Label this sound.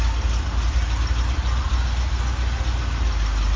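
truck engine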